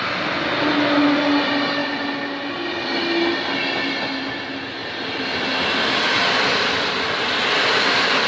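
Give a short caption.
Passenger train led by a PKP Intercity EU160 Griffin electric locomotive rolling past through the station.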